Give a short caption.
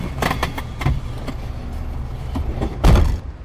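Bumping, knocking and shuffling as a person squeezes out of a Honda CR-V wedged between parked cars.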